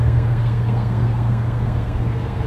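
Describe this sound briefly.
Two EMD G26CW diesel locomotives (HŽ 2062 series), with Roots-blown two-stroke engines, running under power with a steady low drone as they haul a freight train away. The sound slowly fades over the stretch.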